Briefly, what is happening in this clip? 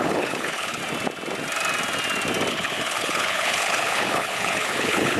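Bandit stump grinder running under load as its cutter wheel grinds into a tree stump, chewing the wood into chips. A steady engine noise with a whine that rises and falls as the wheel is swept back and forth across the stump.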